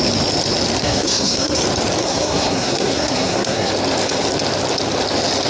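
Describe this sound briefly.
N gauge model train, a Class 37 locomotive hauling a rake of MEO coal wagons, running past on the layout's track. The small wheels make a steady whirring rattle with fine clicking over the rails.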